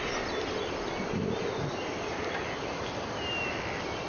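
Steady outdoor woodland ambience with a few faint, short bird chirps, and a brief faint voice sound shortly after the start.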